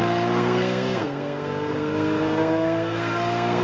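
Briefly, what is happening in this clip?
Porsche 718 Cayman GT4 Clubsport's naturally aspirated 3.8-litre flat-six, heard from inside the cockpit at full throttle.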